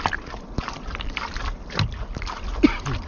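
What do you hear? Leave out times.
Water sloshing and splashing against the hull of a small fishing boat, with many small irregular slaps and clicks.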